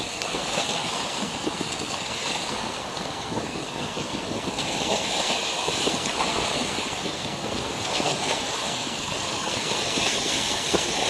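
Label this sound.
sea waves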